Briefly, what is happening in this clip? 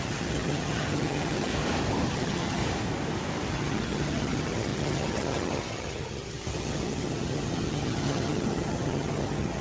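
Sea waves breaking in the surf: a continuous rush of water that swells and eases.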